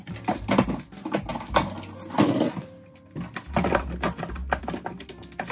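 Irregular knocks, clicks and clatter of kitchen utensils and dishes being handled and put away during cleanup. Two louder clatters come about two seconds in and near the end.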